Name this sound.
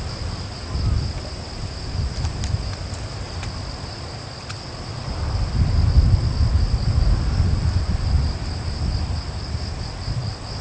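insects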